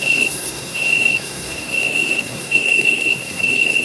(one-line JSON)
{"title": "La Molière, Saint-Jean-du-Gard, France - Quiet Night in the Cevennes National Park - part 2", "date": "2020-07-16 01:00:00", "description": "Quiet night and crickets at Saint Jean du Gard in the Cevennes National Park.\nSet Up: Tascam DR100MK3/ Lom Usi Pro mics in ORTF.", "latitude": "44.12", "longitude": "3.88", "altitude": "325", "timezone": "Europe/Paris"}